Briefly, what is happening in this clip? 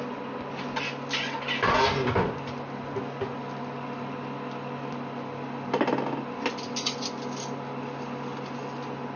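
Kitchenware clatter: a few short knocks and clinks of a pan and a ceramic plate being handled.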